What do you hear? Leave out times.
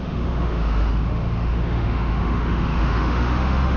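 Bus engine running hard under load as the bus works through deep mud and rocks, its pitch rising and falling with the throttle.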